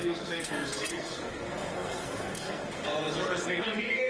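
Dinner crowd chatter, many voices talking at once, with ceramic plates and silverware clinking repeatedly as dishes are handled.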